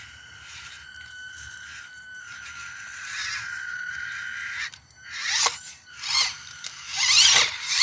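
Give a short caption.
Axial SCX24 1/24-scale RC rock crawler with an Injora 66T brushed motor crawling over logs: a thin, steady, high motor whine, broken again and again by scraping and crunching as the tyres and chassis grind on bark and dry leaves.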